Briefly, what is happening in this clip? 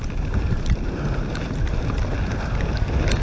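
Wind buffeting a helmet-mounted action camera, with tyres rumbling over a dirt trail and the downhill mountain bike rattling at speed.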